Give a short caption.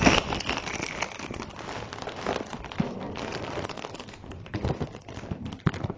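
Crinkling of plastic snack packaging rubbing against the phone as the drinks and chips are carried, with scattered handling clicks.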